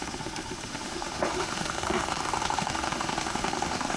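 PM Research double-acting oscillating steam engine running on low-pressure steam of about 1 to 2 PSI from a homemade soup-can boiler, making a fast, even clatter. Two sharper clicks come about one and a half and two seconds in.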